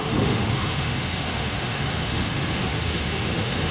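Steady, even background noise with a low rumble and a faint hiss, and no distinct sounds in it.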